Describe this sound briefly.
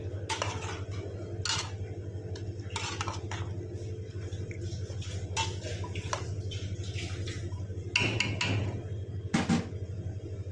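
Metal spoon stirring potato cubes in a metal pot, scraping and clinking against the pot at irregular intervals.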